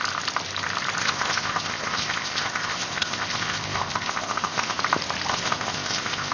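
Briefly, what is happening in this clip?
Falling water, rain-like, pattering densely on leaves, soil, pots and shade netting.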